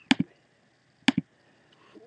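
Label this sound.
computer mouse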